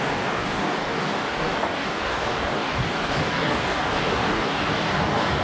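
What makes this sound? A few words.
lake waves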